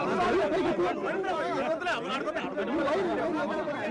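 Several people talking loudly at once, their voices overlapping in a jumble of chatter.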